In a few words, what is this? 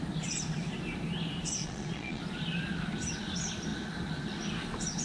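bird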